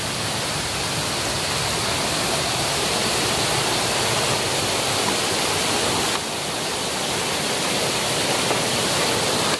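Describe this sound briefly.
Steady rushing of a rocky mountain stream, its level jumping abruptly a few times.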